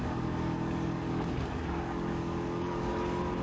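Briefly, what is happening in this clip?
Onboard sound of a Caterham 270R's 1.6-litre Ford Sigma four-cylinder engine at racing speed.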